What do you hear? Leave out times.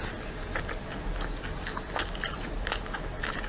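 Close-up chewing and crunching of crispy fried chicken.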